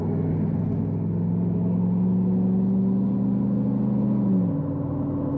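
2018 Ford F-250's 6.7-litre Power Stroke V8 turbodiesel accelerating, its pitch rising slowly, then dropping sharply about four and a half seconds in, after which a steady hum carries on.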